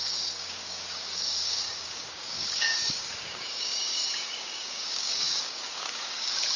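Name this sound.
insects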